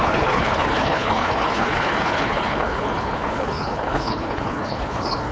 lisbon, travessa do salitre - lisboa plaza hotel, terrace
terrace of the lisboa plaza hotel. lisbon is full of constructuon sets.
Lisbon, Portugal, 1 July